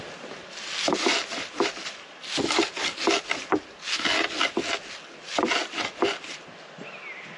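Mezzaluna rocked by hand through fresh nettle leaves in a wooden bowl: an irregular run of sharp knocks of the blade on the wood, with leafy crunching between them. It starts about half a second in and stops about a second before the end.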